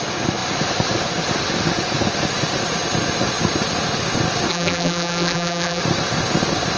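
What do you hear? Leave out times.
Small RC model jet turbine running.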